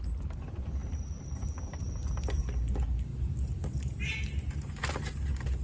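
Ducklings pecking feed off a plastic dish, their bills tapping the plastic in scattered small clicks, with one short peep a little past the middle. A faint thin high whistle sounds briefly near the start, over a steady low rumble.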